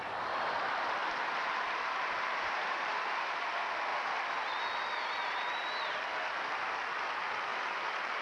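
Arena crowd applauding steadily, with a high wavering whistle rising above the clapping about five seconds in.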